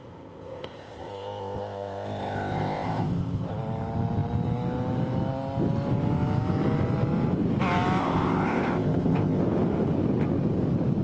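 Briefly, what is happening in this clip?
Motorcycle pulling away and accelerating.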